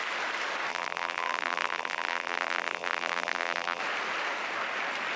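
Audience applauding, a steady mass of clapping.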